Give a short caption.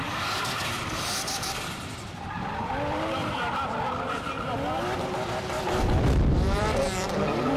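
Drift car's engine revving up and down over and over, with tyres squealing and skidding as the car slides through the corners.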